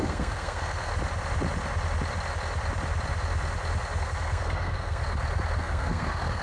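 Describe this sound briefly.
Scania hooklift truck's diesel engine idling steadily.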